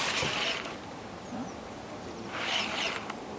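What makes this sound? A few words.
fishing reel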